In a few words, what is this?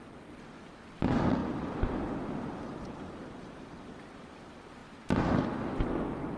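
fireworks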